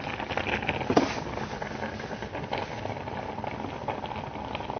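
Rustling and handling noise on a phone's microphone, with a few sharp knocks, the loudest about a second in. The sound cuts off suddenly near the end.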